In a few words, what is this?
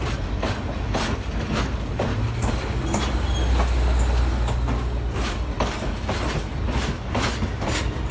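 train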